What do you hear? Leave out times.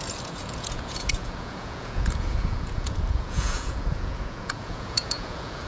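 Metal climbing gear, carabiners and protection racked on a harness, clinking and jangling in scattered bursts. A few low rumbles come and go.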